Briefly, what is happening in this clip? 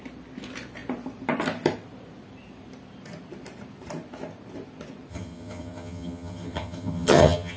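Small clicks, taps and rustles of wires and a screwdriver being handled inside an open plastic extension box.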